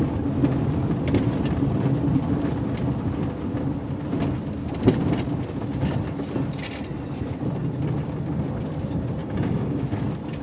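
Van driving, heard through a dash camera's microphone: a steady low road and cabin rumble with scattered clicks and rattles, and one sharp knock about four and a half seconds in.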